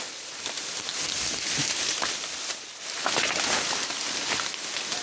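Dry grass rustling and crackling as it is handled, with scattered light clicks and taps.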